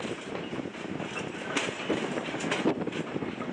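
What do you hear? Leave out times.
A train passing on the rails, a steady rumble with its wheels clicking irregularly over the rail joints.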